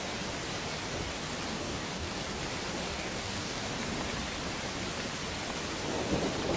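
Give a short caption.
Heavy rain falling steadily, with thunder.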